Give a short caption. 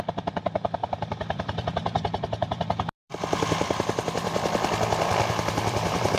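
Agusta-Bell 205 helicopter running with its two-bladed main rotor turning, a fast even beat of the blades over the turbine.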